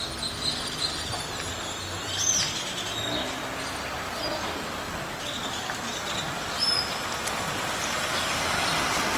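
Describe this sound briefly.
Street ambience.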